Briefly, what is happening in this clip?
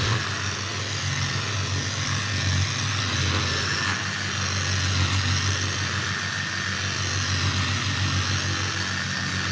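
Electric angle grinder with a polishing pad running steadily as it buffs a wet vanity countertop at 800 grit, the final polishing stage for a repaired scratch.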